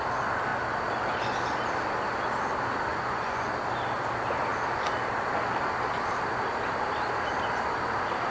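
A long freight train rolling steadily past, its cars making a constant rumble and hiss on the rails, with a faint steady high tone above it.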